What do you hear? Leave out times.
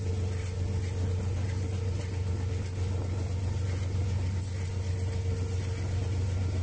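Running noise of a moving passenger train heard at a carriage window: a steady low drone with the rush of the train's movement, even and unbroken throughout.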